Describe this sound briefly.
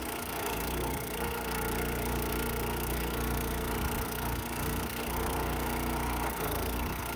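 Countyline 25-ton log splitter's small gas engine running steadily while the hydraulic ram splits rounds of firewood, with the wood cracking as it splits.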